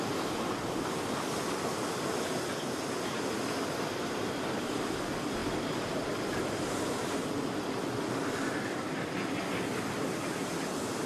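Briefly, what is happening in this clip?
A long rake of sugar cane bins rolling past on a narrow-gauge cane tramway, wheels clattering on the rails.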